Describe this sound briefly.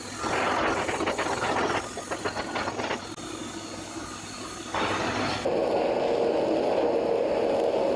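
Stick (SMAW) welding arc crackling and hissing.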